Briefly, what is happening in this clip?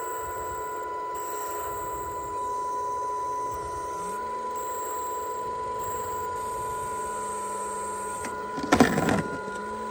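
Hydraulic pump and electric motor of a 1/8-scale RC hydraulic excavator whining steadily with a high tone; a lower hum joins in while the boom and arm are working.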